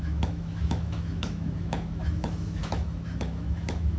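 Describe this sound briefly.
Tok Sen hammer massage.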